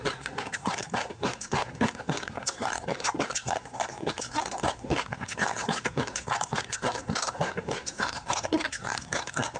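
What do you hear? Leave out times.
Close-miked eating of tobiko (flying fish roe): a dense crackle of the tiny eggs popping as they are chewed, with a metal spoon scooping and scraping through the roe in a glass bowl.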